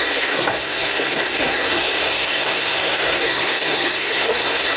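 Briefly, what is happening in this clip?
Cordless drill spinning a wire wheel brush against rusty bolt heads and threads, scrubbing off decades of rust and crud.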